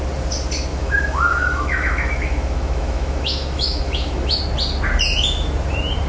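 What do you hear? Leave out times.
Several wild birds chirping and calling in short, scattered notes and quick rising and falling whistles, a few overlapping at a time.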